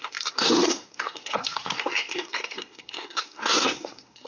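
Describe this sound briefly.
Close-miked eating of spicy ramen and kimchi: steady wet chewing and crunching, broken by about seven louder noodle slurps.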